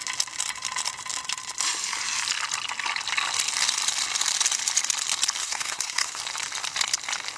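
Hot oil crackling and sizzling in a small frying pan over a gas stove. An egg is cracked into the pan about one and a half seconds in, and the sizzle grows louder.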